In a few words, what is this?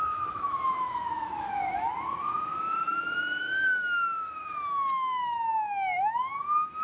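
fire engine siren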